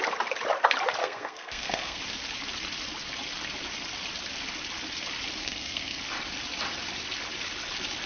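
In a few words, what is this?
water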